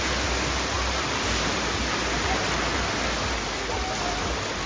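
Small sea waves breaking and washing up onto a sandy beach, a steady rushing hiss, with wind rumbling on the microphone.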